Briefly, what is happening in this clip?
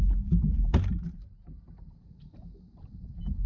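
Low, uneven rumbling and thumping around a bass boat.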